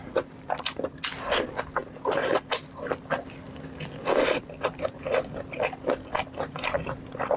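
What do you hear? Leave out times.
Close-miked eating: wet chewing, lip smacks and mouth clicks from biting and chewing a soft, sauce-coated skewered food. The clicks come in a quick irregular run, with a few longer, noisier mouth sounds between them.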